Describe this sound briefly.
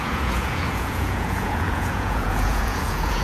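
Road traffic.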